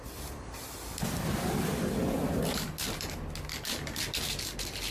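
A sudden whoosh about a second in, as the spray paint on the painting catches fire, lasting about a second and a half. Then quick rattling clicks from the mixing ball of a spray-paint can being shaken.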